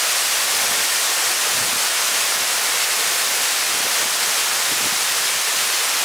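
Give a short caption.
Rushing mountain water: a steady, even hiss with no breaks.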